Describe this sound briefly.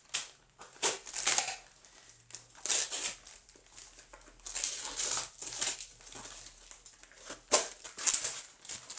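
Hands unwrapping a parcel: the packaging crinkles and crumples in irregular bursts.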